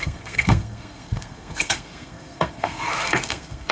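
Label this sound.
plastic wrap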